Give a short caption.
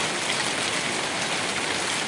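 Small hailstones falling steadily on a roof and the ground: a dense, even patter of countless tiny clicks.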